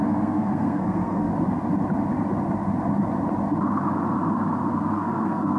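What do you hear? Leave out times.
Steady mechanical hum over a faint rushing noise.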